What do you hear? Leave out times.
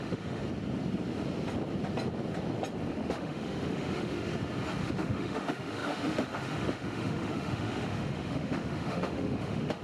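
Diesel-hauled train running along the track.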